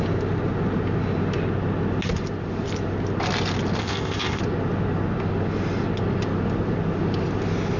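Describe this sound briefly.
A tag being pulled off a new squeaky dog toy.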